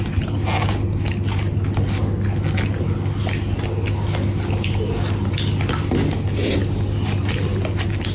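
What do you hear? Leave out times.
Person biting and chewing fried chicken, with many short crunches and mouth clicks scattered throughout, over a steady low hum.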